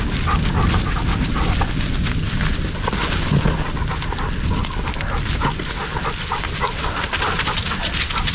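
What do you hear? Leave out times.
A dog panting hard as it runs alongside a bicycle, over a low wind rumble with scattered crackles.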